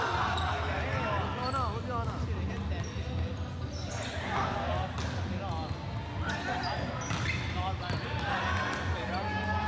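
Indoor volleyball rally in a gym hall: players' shouts and calls echo, with sharp slaps and thuds of the ball being hit and striking the floor.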